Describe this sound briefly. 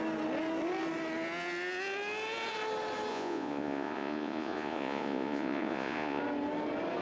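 Several carcross buggies' high-revving motorcycle engines racing on a dirt circuit. Their pitch rises and falls through gear changes and throttle lifts, and the engines overlap.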